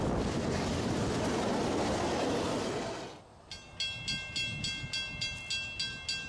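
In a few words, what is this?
freight train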